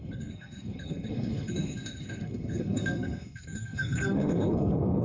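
Low rumbling noise on the microphone, growing louder about four seconds in, over a faint steady high ringing of bells.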